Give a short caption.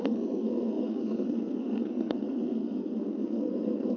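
Wind buffeting the microphone of a camera riding along on a moving bicycle: a steady dense rush, with frequent small knocks and rattles from the ride.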